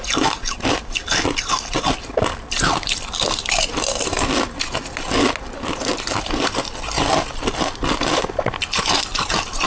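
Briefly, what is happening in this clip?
Frozen ice being bitten and crunched close to the microphone: a dense, irregular run of sharp cracks and crackles, with teeth scraping against the ice.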